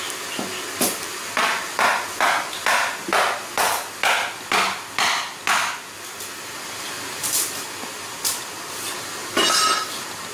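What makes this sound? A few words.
knocking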